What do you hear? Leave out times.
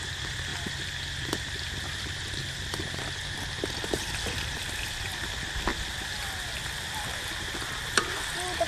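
Food frying in hot oil: a steady sizzling hiss with scattered sharp pops.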